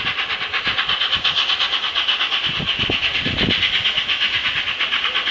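Steam locomotive Tornado, a Peppercorn A1 Pacific, approaching from a distance at speed: a rapid, even, pulsing hiss that grows slowly louder.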